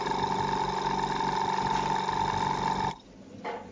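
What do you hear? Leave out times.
Handheld electric spray gun spraying a green coating onto dessert domes, a loud steady pitched buzz.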